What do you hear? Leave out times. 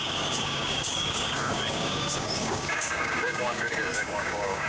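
Armored military truck driving over rough desert ground: steady engine drone and road noise with scattered light rattles and clicks.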